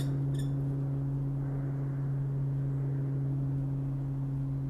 Jeanlouks spot - Daytime RAVeden
Helped some friends set up a rave, it was really fun! It brought back memories of what I would feel as a child building huts and campfires. Being surrounded by trees with the distant sound of the industrial zone and motorway was quite unusual too.
So basically this is a recording of us making constructions out of pallets and bamboo.
I made another recording from almost the same spot during the night.
Used a zoom H2n in 4ch mode and merged them with audacity
Occitanie, France métropolitaine, France, 25 October 2019